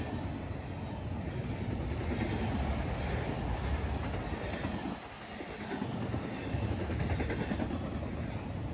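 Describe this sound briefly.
Freight cars of a CSX intermodal train rolling past close by: a steady rumble of steel wheels on rail, with the loudness swelling and dipping slightly as the cars go by.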